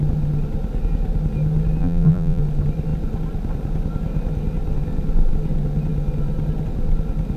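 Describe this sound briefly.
Vehicle engine running steadily at a crawl, a low hum that swells and eases a little in level.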